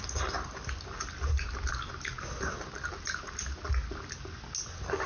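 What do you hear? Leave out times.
Close-up chewing and biting of braised whole octopus: many small wet mouth clicks over soft low thumps.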